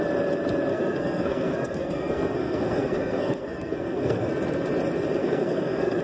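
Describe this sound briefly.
Electric longboard cruising at steady speed: the motor gives a steady whine over the rumble of its wheels rolling on asphalt.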